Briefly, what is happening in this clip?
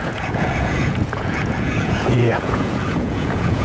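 Steady wind rushing over the microphone and water noise around an open boat.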